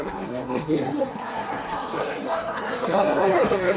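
Several people talking at once around the microphone, their voices overlapping into a jumble of chatter that gets louder near the end.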